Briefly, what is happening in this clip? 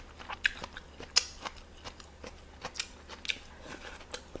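Close-miked eating: wet chewing of rice noodles and duck hotpot, full of small mouth clicks.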